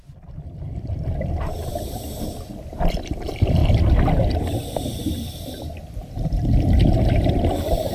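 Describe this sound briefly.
Scuba diver breathing through a regulator underwater.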